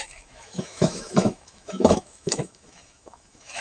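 A few faint, scattered knocks and shuffles of handling as a part is put aside, with near silence between them.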